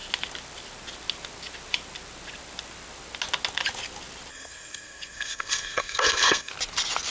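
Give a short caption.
Scattered sharp clicks and light knocks of a small wooden combination-lock puzzle being handled and its dials turned.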